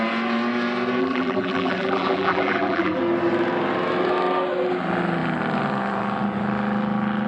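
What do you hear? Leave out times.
Several modified dirt-track race cars' engines running hard together, each rising and falling in pitch again and again as the drivers rev, lift and change gear through the corners and straights, with the engines overlapping throughout.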